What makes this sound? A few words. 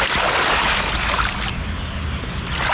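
water splashing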